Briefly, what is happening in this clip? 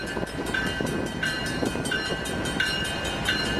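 Freight train horn from the lead GE locomotive.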